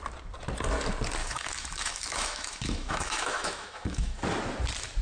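Plastic wrapping crinkling and tearing in irregular bursts, with a few light knocks, as a sealed box of football trading cards is unwrapped and opened.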